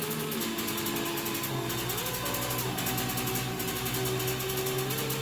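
Simson moped's small two-stroke engine running on barbecue lighter fluid instead of petrol, kept going with the choke pulled and the throttle held open, its pitch stepping up and down a few times.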